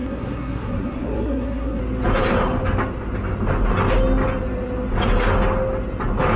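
Cat 316EL excavator running under load, heard from inside the cab: a steady diesel rumble with a constant whine over it, and about five rushing surges of noise from about one and a half seconds in as the machine works.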